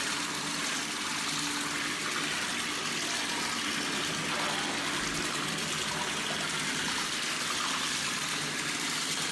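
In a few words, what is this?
running tap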